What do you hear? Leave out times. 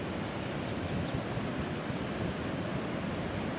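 Rough ocean surf breaking on the beach, a steady rushing noise, with wind on the microphone.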